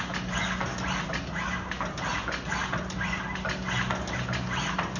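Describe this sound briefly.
Dense, irregular clicking and clattering over a steady low hum, from a small five-bar linkage robot mechanism moving continuously.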